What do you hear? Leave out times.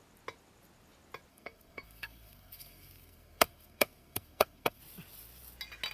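Sharp clinks and knocks on a cooking pot over a wood fire, with softer rustling and crackling in between.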